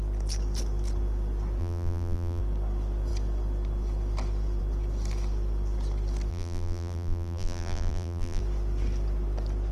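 Sheets of paper being handled and leafed through in short, faint rustles and clicks, over a steady low electrical hum.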